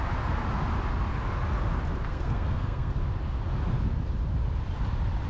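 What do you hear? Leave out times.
City road traffic: a steady rumble of passing cars.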